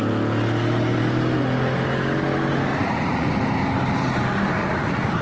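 Car engine droning while driving, heard from inside the cabin, its pitch slowly falling, then fading about three seconds in under steady road and wind noise.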